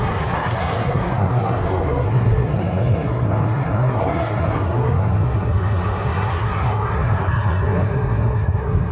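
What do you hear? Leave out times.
Dassault Falcon 50 business jet's three Honeywell TFE731 turbofan engines at takeoff power through the takeoff roll and climb-out.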